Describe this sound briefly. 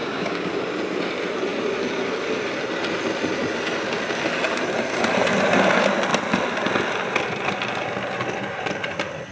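Model railway train running along the layout's track, with a steady run of wheel clicks over the rail joints.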